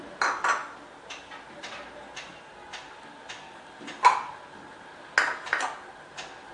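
Light clinks of a cup and hand knocking against a glass mixing bowl as flour is added, louder a couple of times near the start and twice more past the middle. Under them runs a faint regular ticking, about two ticks a second.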